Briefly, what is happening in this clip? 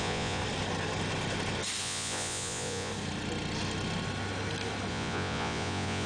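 Heavy diesel demolition machinery running steadily.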